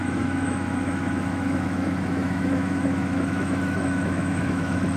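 Caterpillar 365C tracked excavator's big diesel engine running steadily, with a faint steady whine riding above the engine note.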